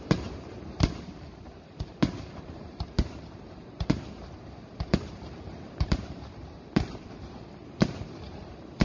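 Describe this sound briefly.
Fireworks display.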